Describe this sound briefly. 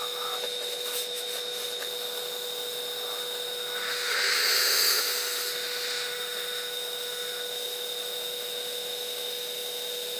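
Small airbrush compressor running with a steady hum.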